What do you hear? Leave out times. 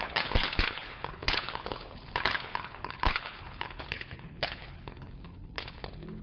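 Ground fountain firework spraying sparks, with a dense, continuous crackle of sharp pops over a steady hiss.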